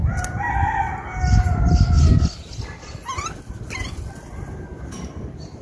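Birds calling: one long call lasting about two seconds, with a low rumble under it, then two short rising chirps about a second apart.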